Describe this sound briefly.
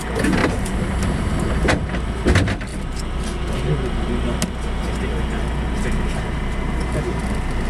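Steady low hum inside a standing JR West 221 series electric train, heard from behind the cab, with low voices and a few sharp knocks.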